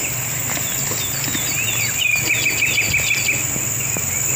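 A bird calls in a quick run of about eight short chirps around the middle, with a few higher, scattered chirps. Beneath it is a faint, steady high drone; otherwise it is near silence.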